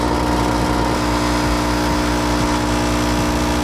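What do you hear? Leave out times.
Budget home espresso machine's pump buzzing steadily as it pulls a shot, the machine vibrating a lot.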